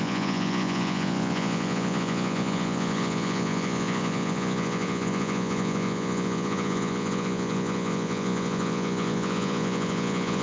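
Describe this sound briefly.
O.S. 160 twin-cylinder engine of a radio-controlled model helicopter running steadily.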